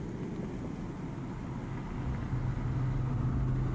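Steady low engine hum of a motor vehicle, growing louder about two and a half seconds in, over a low rumbling background.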